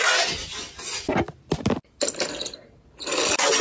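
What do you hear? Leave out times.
Hard plastic toy pieces clattering and rattling as they are handled close to the microphone.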